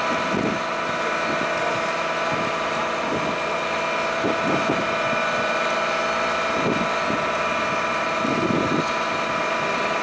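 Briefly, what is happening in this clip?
Volvo FM aerial-platform fire truck's diesel engine and hydraulics running with a steady hum and whine while the boom is lowered to its rest.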